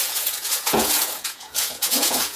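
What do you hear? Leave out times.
Plastic cling wrap crinkling and rustling as it is pulled off the roll and stretched around an aluminium foil baking pan.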